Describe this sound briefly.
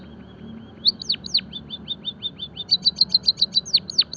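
White-headed munia singing.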